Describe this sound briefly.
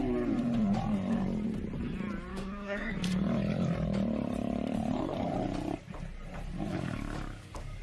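Two male lions fighting, giving loud, rough growls and roars almost without a break.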